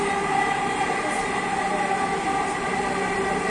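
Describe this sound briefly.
Inside a Dhaka Metro Rail (MRT Line 6) train running on the elevated line: steady running noise with a steady whine of several held tones.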